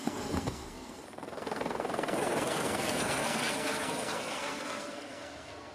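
Helicopter flying past: the rotor's blade chop and a high steady whine swell over a couple of seconds, hold, then fade as it moves away.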